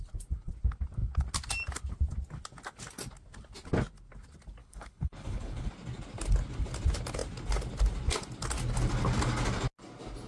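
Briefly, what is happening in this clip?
Handling noise from a weathered wooden stick.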